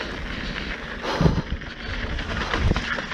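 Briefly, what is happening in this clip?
Mountain bike riding fast down a dirt singletrack: knobby tyres rolling over dirt and rock with wind on the microphone, and sharp clunks and rattles from the bike over bumps.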